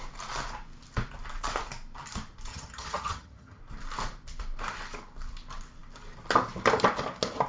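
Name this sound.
card pack wrapper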